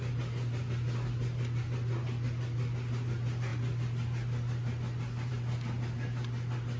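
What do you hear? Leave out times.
A steady low mechanical hum, with light rustling and soft knocks as a person climbs into a bucket seat and handles harness straps.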